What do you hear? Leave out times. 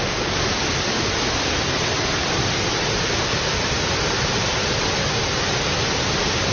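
Waterfall running high after heavy rain: a steady rush of floodwater pouring over a wide ledge and churning below it, even and unbroken throughout.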